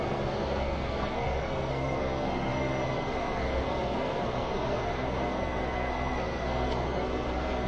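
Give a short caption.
Cessna 208EX Grand Caravan's PT6A turboprop engine running, heard from inside the cockpit as the aircraft rolls along the airstrip.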